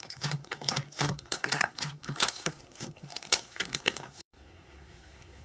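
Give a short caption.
Hands squeezing and kneading slime, making sticky wet popping, crackling and squelching. First comes a dense run of sharp pops from bubbly, air-filled slime.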